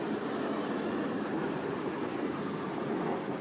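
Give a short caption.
Duewag E2 articulated tram with its bogie trailer running past close by on curved track, its wheels rumbling over the rails.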